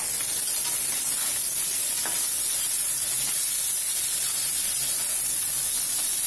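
Sliced bitter gourd, potato and onion sizzling in hot oil in a karahi, with the scrape of a spatula stirring through the pan.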